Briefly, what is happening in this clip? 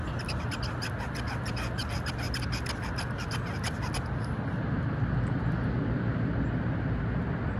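Handling noise close to the microphone: light scratching and a run of small clicks over a low steady rumble.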